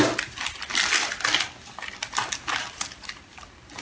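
Gift-wrapping paper crinkling as a small child's hands pull at a wrapped box, in irregular bursts that are loudest at the start and about a second in and die down toward the end.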